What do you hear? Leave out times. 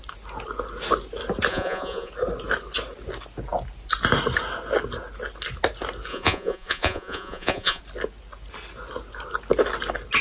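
Close-miked chewing of soft pounded yam and spinach sauce eaten by hand: wet smacking and many small sharp mouth clicks.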